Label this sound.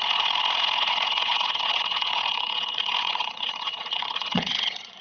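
alarm clock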